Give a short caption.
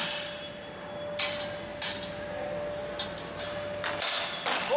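Steel longswords clashing.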